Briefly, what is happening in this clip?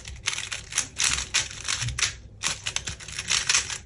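Rapid clicking of a 3x3 speed cube's layers being turned in quick bursts during a timed solve.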